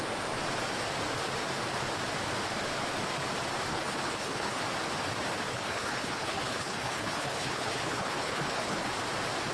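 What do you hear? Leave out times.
Waterfall cascading over rock ledges: a steady, unbroken rush of pouring and splashing water.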